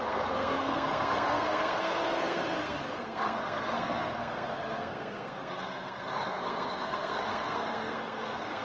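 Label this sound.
dump truck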